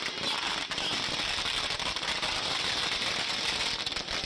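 A string of firecrackers going off in a rapid, continuous crackle of many small bangs.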